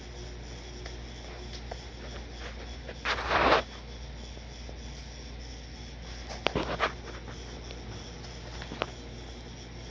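Low room tone with a short rubbing scrape about three seconds in, then a few brief clicks and rubs around six seconds in and one more click a couple of seconds later. This is handling noise from the phone camera being moved around the rifle.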